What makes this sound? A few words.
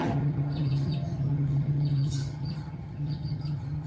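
rooster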